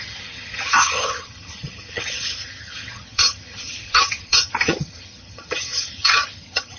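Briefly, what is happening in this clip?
Minced meat (keema) sizzling in hot oil and masala in a steel pressure cooker, a steady hiss.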